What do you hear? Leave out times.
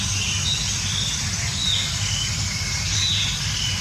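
Birds chirping in the trees: many short chirps in quick succession, over a steady low rumble and a faint steady high whine.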